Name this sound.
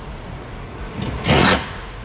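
impact driver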